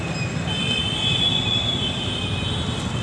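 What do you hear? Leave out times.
Street traffic noise: a steady low rumble with thin high tones that waver.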